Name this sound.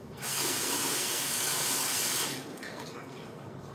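water tap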